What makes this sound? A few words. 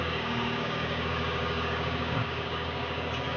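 excavator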